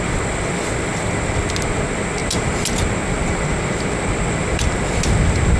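Steady background hiss with a faint, steady high-pitched whine, broken by a few short sharp clicks: two close together near the middle and two more near the end.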